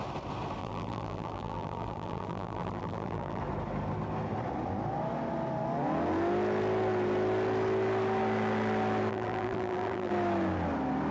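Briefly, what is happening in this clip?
Hovercraft engine and lift/thrust fan idling.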